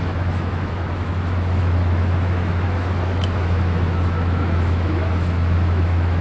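Steady low rumble of riding a bicycle along a beachfront path, with wind and tyre noise. A brief high rising chirp comes about three seconds in.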